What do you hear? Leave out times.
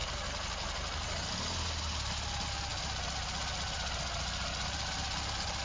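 Homemade buggy's engine idling steadily, with its generator charging the battery.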